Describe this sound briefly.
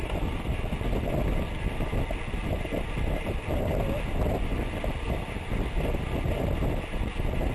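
Loud, unsteady wind noise on the microphone of a bike-mounted camera riding at about 26 mph.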